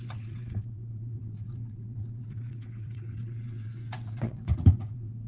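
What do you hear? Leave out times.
Battery-powered light-up toy car running.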